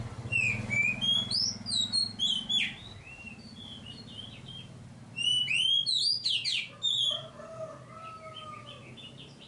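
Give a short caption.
Oriental magpie-robin (kacer) singing.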